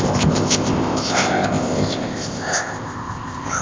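Close, scratchy rubbing and scraping of loose dirt with a few faint clicks, as soil is dug and handled to uncover a metal detector target. It fades about three seconds in.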